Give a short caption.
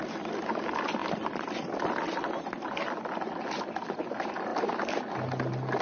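Wheels of toy trucks rolling over rough paving blocks as the trucks are pulled along on a string: a steady gritty crackle with many small scattered clicks.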